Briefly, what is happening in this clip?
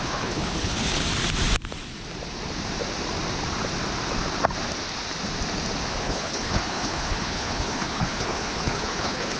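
Steady heavy rain falling, with scattered sharp drop hits.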